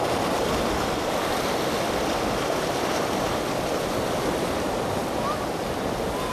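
Surf and choppy inlet water washing and breaking, with wind buffeting the microphone.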